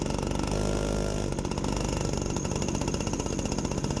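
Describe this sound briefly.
Small go-kart engine running close to the microphone, its pitch rising and falling several times as the throttle is opened and eased.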